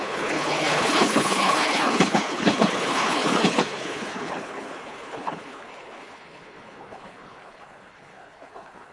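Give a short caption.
A KiHa 40-series diesel railcar passes at close range, its engine running and its wheels clicking over the rail joints.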